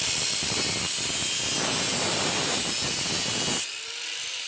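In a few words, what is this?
angle grinder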